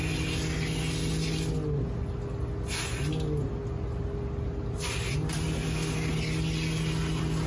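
Water spraying from a handheld bath sprayer onto a dog's wet coat over a steady mechanical hum. The spray and hum stop about two seconds in, come back briefly, then start again a few seconds later.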